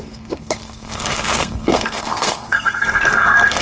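Plastic bags crinkling and a metal Funko Soda can clinking as the figures are handled and unwrapped, with a few sharp clicks, the loudest about two seconds in. Near the end comes a short, thin, steady squeak.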